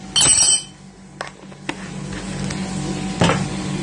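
Kitchenware clinking on a counter: one sharp, ringing clink about half a second in, then a few light taps and a single knock near the end. A steady low hum sits under it all.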